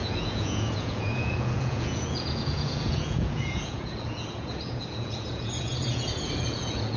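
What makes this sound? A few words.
bird flock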